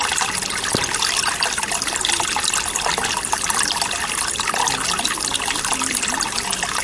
Нагірна вул., Вінниця, Вінницька область, Україна - Alley12,7sound14stream
Ukraine / Vinnytsia / project Alley 12,7 / sound #14 / stream